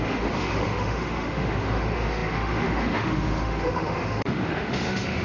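Diesel engines of backhoe loaders running, with the chatter of a crowd of onlookers over them; the engine sound changes abruptly about four and a half seconds in.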